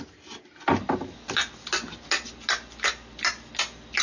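Finger snaps keeping a steady beat of about three a second, starting about a second in.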